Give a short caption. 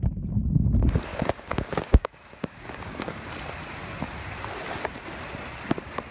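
Water heard through a phone's microphone held underwater: a muffled low rumble and sloshing that turns louder and more agitated.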